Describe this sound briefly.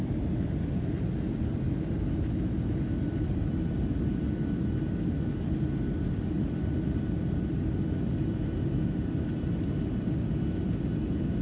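Steady airliner cabin noise from a window seat beside the wing: turbofan jet engine and airflow making a dense, even low rush with a faint thin whine above it.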